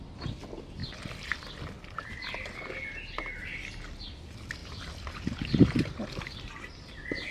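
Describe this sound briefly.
Small birds chirping in short, repeated phrases.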